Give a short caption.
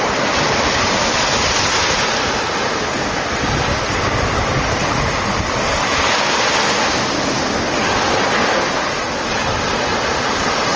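Small waves breaking and washing up a sandy beach.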